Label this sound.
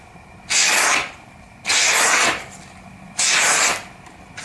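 knife cutting paper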